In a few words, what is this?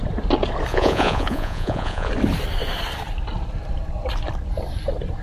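fish splashing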